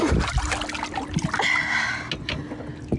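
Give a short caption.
Lake water sloshing and splashing around a phone held at the surface by a swimmer, with a faint steady low hum underneath.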